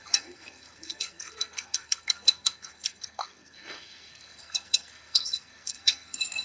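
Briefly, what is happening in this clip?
Irregular clinking of a utensil against a ceramic bowl and a metal cooking pan while beaten egg is worked and poured out onto the oiled flat pan.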